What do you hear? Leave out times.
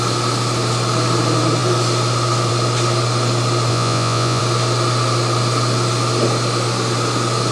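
RDO LC induction melting system running steadily, holding molten copper in its crucible: a constant hum with an even fan-like hiss.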